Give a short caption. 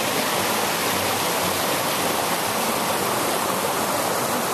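River water rushing over and between rocks through a small cascade, a steady, unbroken rush.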